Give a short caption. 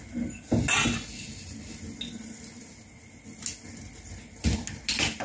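Scattered clicks, knocks and light clatter of kitchen items being handled at the counter: a small glass jar and a ring of plastic measuring spoons.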